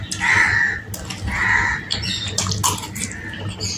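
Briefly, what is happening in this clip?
Close-up eating sounds: instant noodles slurped and chewed, with a metal spoon clicking and scraping on a ceramic plate. A bird calls repeatedly in the background.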